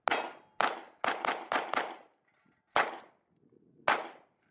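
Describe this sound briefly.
Gunfire from a handgun and an AR-15-style rifle: quick strings of two to six sharp shots with short pauses between, repeated through the whole stretch.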